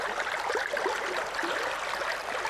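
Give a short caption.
Shallow stream running over rocks.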